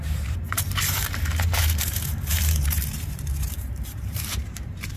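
A cat's claws scratching and raking a coir doormat: a run of scratchy rasps starting about a second in, over a steady low rumble.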